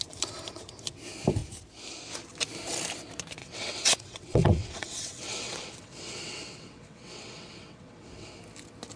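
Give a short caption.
Aluminium foil tape being torn, handled and pressed onto a foil flexible duct: irregular crinkling, rustling and scraping.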